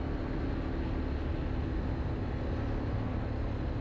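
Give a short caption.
Motorcycle running steadily at road speed, heard through a rider's camera mic along with wind and road rush.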